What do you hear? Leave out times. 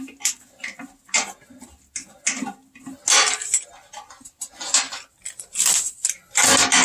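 Scattered clicks, knocks and metal clinks of hands and a tool working on a furnace's blower housing, pulling wire terminals off the run capacitor and unscrewing its holder.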